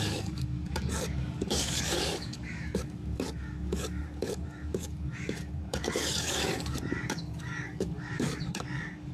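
Metal slotted spoon scraping and knocking against a steel pot as milk cooked down to dry crumbs is stirred with sugar. A crow caws several times in the second half.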